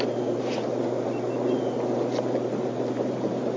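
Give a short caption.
Wind rumbling over the microphone on an open boat in gusty wind.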